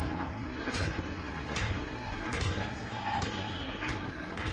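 Tractor diesel engine idling, with a sharp click repeating a little faster than once a second.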